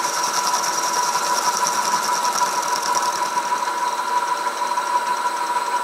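Milling machine end mill cutting the top face of a metal block under coolant: a steady machining whine with a fine rapid flutter, which stops abruptly near the end.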